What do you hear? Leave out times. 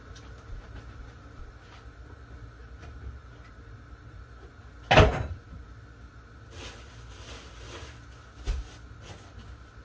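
Kitchen handling noises: scattered clinks and knocks of jars and utensils on a worktop.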